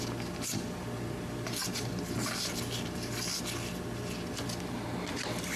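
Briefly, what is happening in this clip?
Stack of baseball trading cards being thumbed through by hand.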